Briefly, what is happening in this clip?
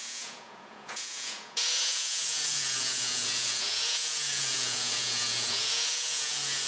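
Steel fabrication on a cabinet frame: a few sharp knocks on metal.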